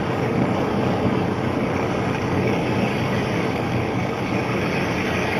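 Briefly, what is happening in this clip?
Cessna 172SP's Lycoming four-cylinder engine idling, heard inside the cabin, during the landing rollout.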